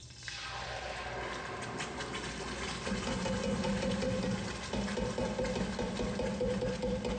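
Tomato puree pouring from a can into hot olive oil in an enamelled Dutch oven, sizzling and spattering. The sizzle builds into a dense crackle of quick pops about halfway through.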